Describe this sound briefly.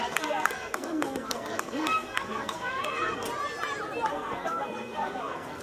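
Several high-pitched children's voices shouting and calling over one another, indistinct, from young players on a football pitch.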